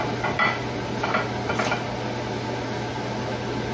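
Hands rubbing seasoning into raw fish fillets, with a few brief shakes of a seasoning shaker in the first two seconds, over a steady low hum.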